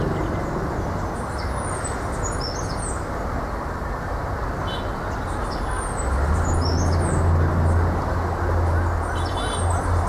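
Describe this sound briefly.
Outdoor breezy ambience: a steady rushing hiss of wind through palm leaves.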